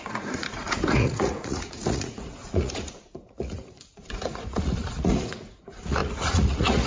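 Irregular knocks, taps and rustling of something being handled, with a couple of brief quiet gaps.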